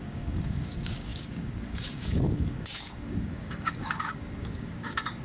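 Metal hand tools clinking and jangling as they are rummaged through in a canvas tool bag, in several separate short bursts over a steady low rumble.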